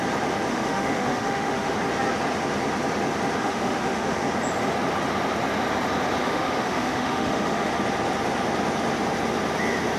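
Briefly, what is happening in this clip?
Class M6 diesel locomotive running slowly with a steady engine drone as it is brought up to couple onto the train.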